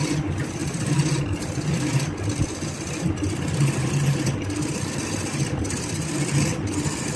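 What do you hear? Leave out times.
A wood lathe spinning a large wood and resin blank while a hand-held turning tool cuts its surface, giving a steady scraping hiss over the lathe's motor hum.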